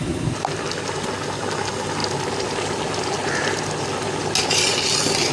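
A metal spatula clinks once against a steel cooking pot of rice boiling in stock. About four and a half seconds in, a spoon scrapes and stirs through the cooked rice in the pot.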